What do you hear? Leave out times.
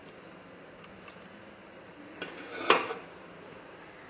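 Metal spoon and cookware clinking against a metal karahi.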